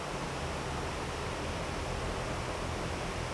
burg/wupper, mühlendamm: wehr - the city, the country & me: weir
weir of the formerly "kameralmühle", barking dog
the city, the country & me: july 24, 2012